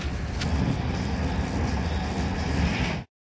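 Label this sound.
rumble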